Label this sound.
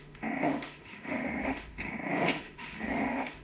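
dog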